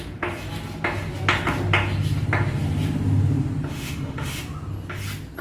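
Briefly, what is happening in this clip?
Writing by hand.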